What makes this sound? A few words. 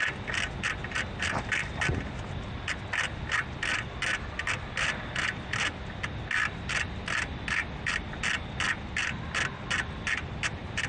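ratchet wrench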